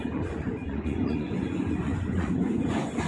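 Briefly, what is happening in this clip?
Freight train of flat wagons loaded with steel coils rolling through a level crossing: a steady low rumble of the wagons going by.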